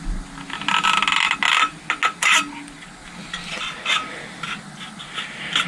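Tin snips cutting thin sheet-metal trim: a crunching run of metal snipping with a few sharp clips about a second or two in, then faint light clinks as the cut piece is handled.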